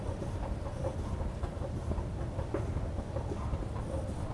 Perugia, Italy - escalator
close miking of the escalator